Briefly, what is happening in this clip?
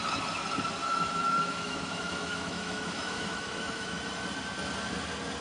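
Motorised treadmill running, its motor whine slowly rising in pitch as the belt speeds up, along with the whir of a wooden model biplane's wheel-driven propeller spinning on the belt.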